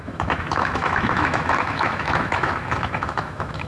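An audience applauding: many hands clapping. The clapping swells in the middle and dies away near the end, as the speech resumes.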